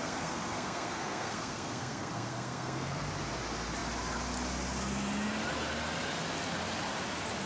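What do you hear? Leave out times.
Road traffic on a city street: a steady hiss of cars and trucks passing.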